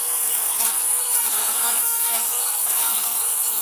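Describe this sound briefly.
Dremel 8100 cordless rotary tool running steadily at high speed, its bit grinding into metal: a steady high whine over a grinding hiss.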